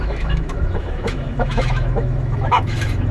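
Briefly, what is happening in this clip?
Chickens clucking.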